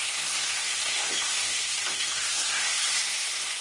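Fish pieces, onions and spices sizzling in hot oil in a metal pan while being stirred, a steady frying hiss.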